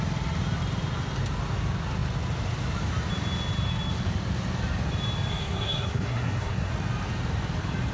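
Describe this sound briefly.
Many motorcycle engines running together in a slow-moving rally.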